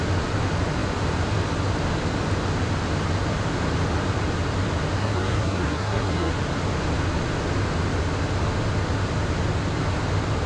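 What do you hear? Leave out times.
Steady cockpit noise of a Beechcraft Premier 1A business jet in the climb: an even rush of airflow with a low hum underneath, unchanging throughout.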